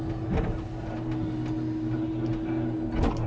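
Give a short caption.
Scania timber truck running with a steady low engine drone.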